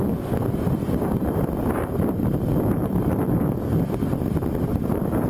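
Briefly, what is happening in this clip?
Ride-on miniature tram running along its narrow track: a steady low noise of the wheels rolling, mixed with wind buffeting the microphone mounted on the moving tram.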